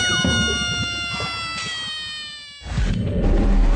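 A long ringing pitched tone that starts suddenly, falls slightly in pitch and fades away over about three seconds. It is followed by a low steady hum.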